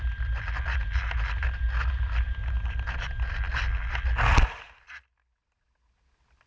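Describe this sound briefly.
Wind buffeting the onboard camera of a Radian Pro RC glider as it glides in low over a field, a heavy rumble with many small clicks.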